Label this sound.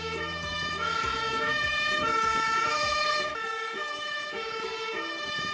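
fire engine siren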